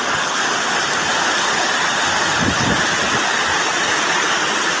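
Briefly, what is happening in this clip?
A mudflow's churning floodwater rushing steadily past, heard through a phone microphone.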